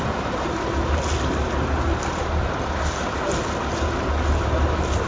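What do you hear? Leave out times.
Boat engine idling with a steady low hum, with water lapping and small splashes at the hull as an ocean sunfish swims at the surface alongside.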